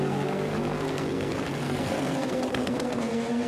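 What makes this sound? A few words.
race car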